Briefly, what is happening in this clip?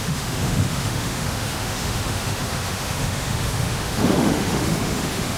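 Heavy rain falling steadily with low rumbles of thunder.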